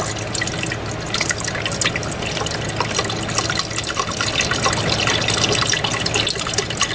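Chicken broth pouring in a steady stream from a carton into an electric pressure cooker's inner pot, splashing and bubbling as it fills, slightly louder in the second half.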